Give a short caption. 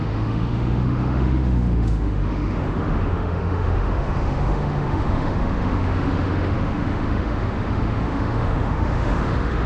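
Road traffic: motor vehicles running and passing, their engine pitch rising and falling a couple of times.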